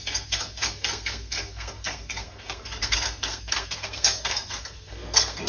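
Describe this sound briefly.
Ratchet wrench clicking rapidly as nuts are tightened back onto the clamp bolts of a reverse osmosis membrane housing.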